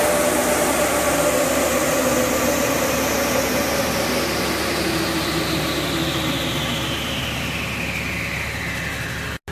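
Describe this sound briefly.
Toyota 1HZ 4.2-litre six-cylinder diesel, turbocharged with a DTS TD05 and its fuel screw turned up a quarter turn, on a chassis dyno power run.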